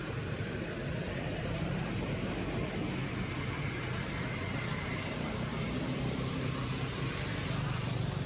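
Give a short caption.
Steady engine noise of motor vehicles running nearby.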